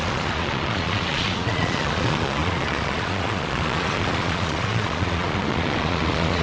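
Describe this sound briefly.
Shallow river water rushing steadily over a small weir and across a pebble bed, heard close to the water.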